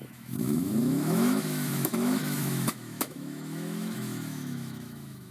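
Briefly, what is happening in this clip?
Subaru Impreza flat-four engine running through a Scoobyworld Afterburner Vortex exhaust. It flares briefly and settles to a steady idle.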